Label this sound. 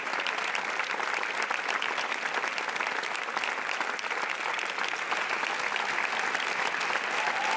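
applause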